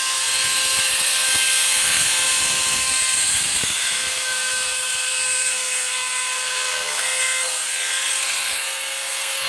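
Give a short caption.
Electric motor running with a sanding disc on its shaft while the edge of a round oak and epoxy resin panel is sanded against it. The sound changes abruptly a few times.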